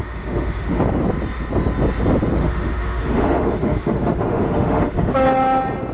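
Diesel locomotive engine running loudly, with a single short train-horn blast of about half a second a little over five seconds in.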